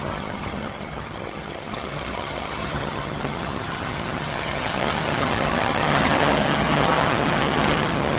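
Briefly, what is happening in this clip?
Sea surf washing against shoreline rocks, a steady rush that swells and eases, getting louder in the later part, with wind buffeting the microphone.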